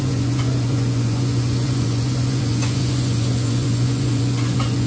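Steady low hum of a hibachi grill's exhaust hood fan, with an even hiss over it.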